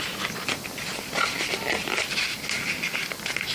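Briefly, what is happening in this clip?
Corrugated cardboard being rolled by hand around a small glass jar.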